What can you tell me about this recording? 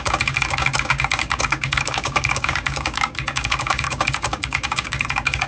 Sound effects > Objects / House appliances
Fast Mechanical Keyboard Typing 01
Fast typing on a mechanical keyboard. Take 1 Keyboard: havit HV-KB389L - Blue Switches